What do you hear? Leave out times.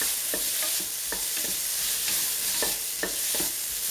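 Chopped tomatoes, onions and shallots sizzling in oil in a steel pan while they are stirred. The utensil scrapes and clicks sharply and irregularly against the pan over a steady frying hiss.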